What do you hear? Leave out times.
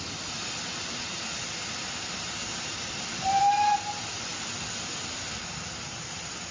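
Heritage steam train running slowly and coming to a stand.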